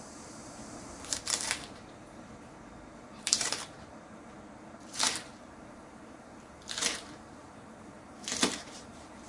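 Kitchen knife chopping a green onion into thick pieces on a wooden cutting board: five separate cuts, one about every one and a half to two seconds.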